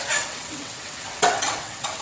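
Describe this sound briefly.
Chopped onion, tomato and potato frying in a kadai, a steady sizzle broken by about five short, sharp louder pops or clinks.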